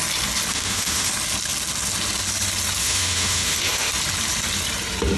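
Chicken karahi sizzling steadily in the pan with a glowing charcoal set in it to smoke the dish. Two sharp knocks come near the end and are the loudest sounds.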